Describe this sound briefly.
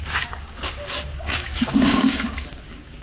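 Water running from an outdoor standpipe tap into a glass bowl.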